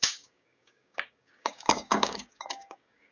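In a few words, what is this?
food preparation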